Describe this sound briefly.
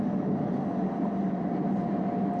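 Keikyu electric train running at speed, heard from inside the passenger car: a steady rumble of wheels on track with a motor whine holding a near-constant pitch, and a few faint clicks.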